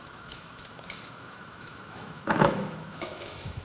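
Dried chiles de árbol frying in hot lard in an enamel pot: a faint, steady sizzle with a few light crackles, and one brief louder sound about two and a half seconds in.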